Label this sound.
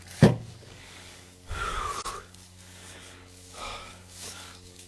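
firewood log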